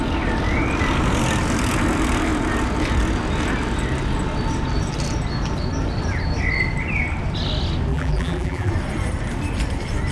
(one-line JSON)
{"title": "S-Bahn Priesterweg, Berlin - outside station ambience", "date": "2019-04-20 18:20:00", "description": "S-Bahn station Pristerweg looks like from some decades ago. On a warm spring early evening, some people gathering in a Biergarten pub, many cyclists passing by, some trains above.\n(Sony PCM D50, Primo EM172)", "latitude": "52.46", "longitude": "13.36", "altitude": "46", "timezone": "Europe/Berlin"}